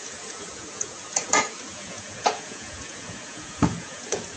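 Spatula knocking and scraping against a stainless steel kadai as cooked rice is mixed: a few separate faint clicks spaced irregularly.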